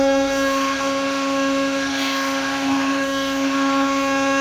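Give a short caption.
CNC wood router's high-speed spindle motor running with a steady whine, a rougher hiss layered above it.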